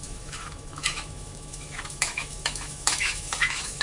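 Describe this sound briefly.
Steel spoon scraping and clinking against a steel frying pan and a bowl as stuffing is spread and thick batter is scooped over it.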